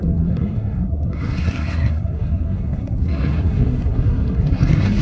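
Wind rumbling on the microphone over open water around a kayak, with a few faint, brief higher sounds coming and going.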